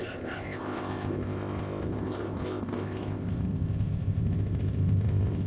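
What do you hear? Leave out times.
Loud motorcycle engines running at high revs. First a burnout bike, with a voice over a loudspeaker.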